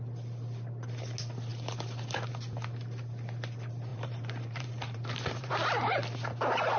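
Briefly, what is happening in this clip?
Zippers on insulated fabric lunch bags being run open and shut, with the bags' fabric rustling and short clicks as a container and a small plastic bottle are set inside. A steady low hum runs underneath.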